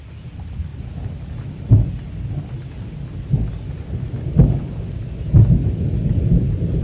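Thunder rumbling and building in loudness, with several sharp cracks, the strongest about one and a half seconds in, near the middle and a second after that, over a steady hiss of rain.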